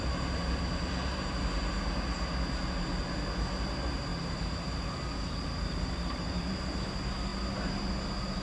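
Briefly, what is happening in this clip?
Steady drone of heavy diesel machinery, dump trucks and a crawler bulldozer working, with a low hum and a constant high whine over it.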